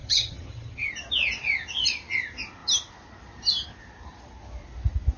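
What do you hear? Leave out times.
Caged chiviro verde singing: a sharp high note.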